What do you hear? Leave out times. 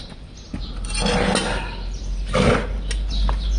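A mallet striking a long hoof chisel to cut an overgrown donkey hoof resting on a metal-topped stand: a few separate sharp knocks.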